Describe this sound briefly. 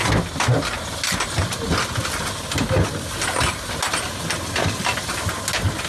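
Kubota Sunshine compact tractor running steadily as it drives through a dry cornfield, with frequent irregular knocks and clatters over the engine noise.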